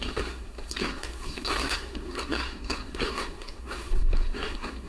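Potato crisps being crunched and chewed close to the microphone: a quick, irregular run of crisp cracks. A low thump comes about four seconds in.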